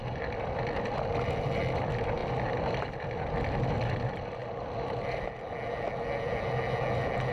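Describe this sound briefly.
Wind rushing over a camera on a moving road bike, with tyre and road noise, steady with a few sudden brief dips.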